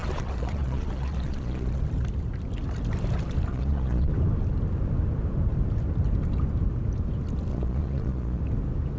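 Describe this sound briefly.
Ship's diesel engine running with a steady drone over water and wind noise.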